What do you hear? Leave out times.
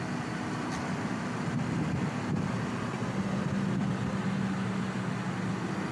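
Steady outdoor background hum of vehicles and traffic.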